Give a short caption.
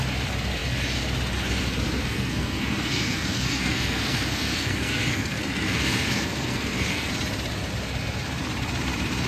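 Medical helicopter running on the ground: steady engine and rotor noise with a constant low drone.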